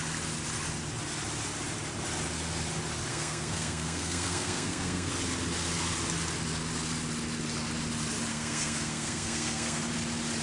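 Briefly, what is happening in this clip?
A wooden river boat's engine runs steadily under way upstream.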